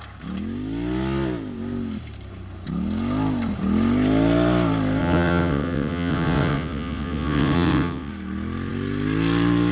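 Polaris RZR Turbo four-seat side-by-side's engine revving up and easing off over and over as it is driven around the dirt track and over its jumps.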